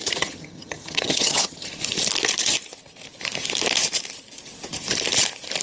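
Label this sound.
wrapping paper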